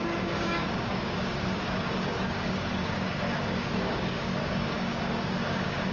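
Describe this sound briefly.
Steady low drone of a river car ferry's engine, heard from its open car deck.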